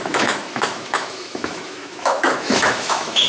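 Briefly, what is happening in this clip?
Table tennis rallies: the celluloid-type ball clicking off bats and table in quick, uneven strokes.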